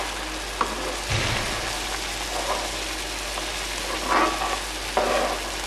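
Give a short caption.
Shakshuka sauce with eggs sizzling steadily in a frying pan while a metal spoon stirs and scrapes through it, with a few sharp clicks of the spoon against the pan.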